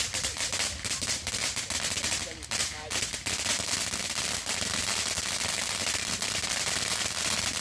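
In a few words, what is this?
fireworks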